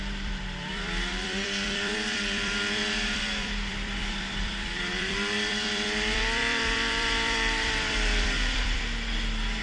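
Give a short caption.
Arctic Cat snowmobile engine running at a steady speed.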